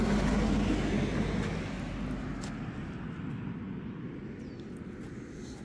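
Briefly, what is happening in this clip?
A car driving past on the street.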